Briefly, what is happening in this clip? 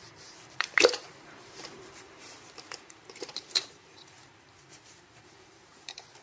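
Plastic ignition coil packs clicking and knocking as they are unplugged and worked out of the cylinder head by hand.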